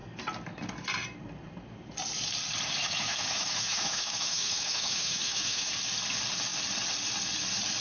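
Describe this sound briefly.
Sliced onions frying in hot oil in a pan. A few knocks come first.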